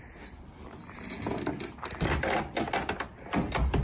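Wooden stable half-door pushed shut and its metal slide bolt fastened: a run of sharp knocks and metallic clicks in the second half, after a quieter first two seconds.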